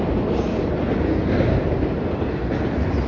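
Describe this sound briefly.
Freight train's autorack cars rolling past close by: a steady, loud noise of steel wheels running on the rails.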